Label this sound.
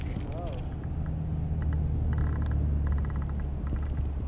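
fishing reel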